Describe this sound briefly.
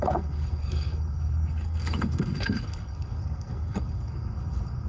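Split firewood knocking and clattering as pieces are set into a wooden bundling rack.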